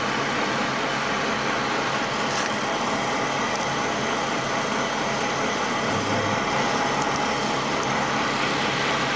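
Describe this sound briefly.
Steady drone of a LAV III armoured vehicle's diesel engine and running gear, heard from inside the hull.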